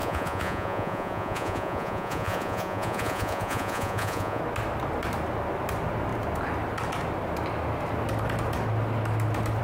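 Typing on a laptop keyboard: irregular, uneven key clicks, some taps louder than others, while details are entered.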